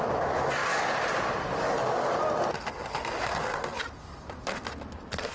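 Skateboard wheels rolling loudly on concrete, then sharp clacks and two hard impacts a little under a second apart as the board and rider slam onto the concrete in a bail.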